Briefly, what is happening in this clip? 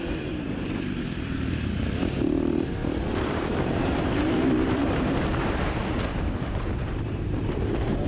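Motocross bike engine revving up and down again and again.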